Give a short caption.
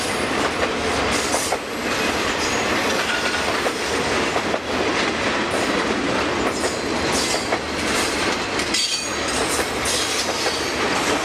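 Freight train flatcars rolling past close by: a steady rumble of steel wheels on rail, broken by the clickety-clack of wheels over rail joints, with a few brief high wheel squeals.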